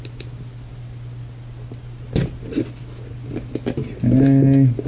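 A Kershaw folding knife slices through packing tape on a cardboard shipping box with faint scratching, and there is one sharp click about halfway through. Near the end a man hums a short note.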